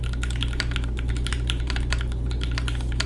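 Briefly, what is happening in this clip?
Continuous typing on a Think 6.5 v2 mechanical keyboard with an FR4 plate, lubed Gateron Ink linear switches, Durock screw-in stabilizers and GMK ABS keycaps. It makes a dense, steady stream of keystroke clacks.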